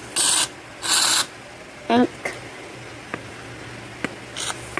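Aerosol can of shaving foam hissing in short spurts as foam is squirted out: two loud spurts in the first second and a half, then a shorter, fainter one near the end.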